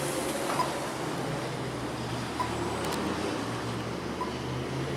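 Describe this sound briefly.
Road traffic at an intersection: vehicle engines running and passing.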